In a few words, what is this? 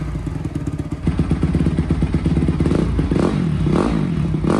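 dirt bike engine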